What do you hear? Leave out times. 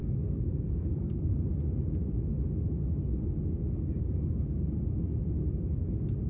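Steady low roar inside the cabin of an Airbus A320-232 in flight: engine and airflow noise heard from a window seat over the wing, with a faint steady hum and a few faint clicks. The aircraft's IAE V2500 engines are part of the roar.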